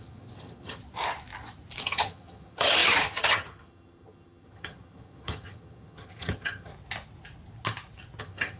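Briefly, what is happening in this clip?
Clear plastic stamp sheet crinkling and rustling as it is handled and peeled, in short scattered crackles and clicks.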